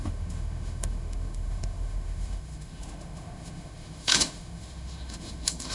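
Bundle of thin bamboo skewers clattering as it is set down on a banana leaf: one short loud clatter a little past the middle, then two sharp clicks near the end, over a low steady rumble.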